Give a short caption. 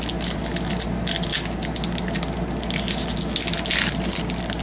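A hockey card pack being opened by hand.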